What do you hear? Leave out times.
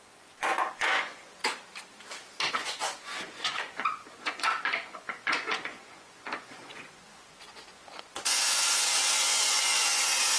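Table saw cutting wood.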